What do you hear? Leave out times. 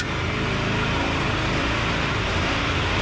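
A steady low mechanical drone.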